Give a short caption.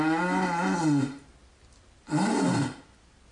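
A long tube blown like a didgeridoo or horn.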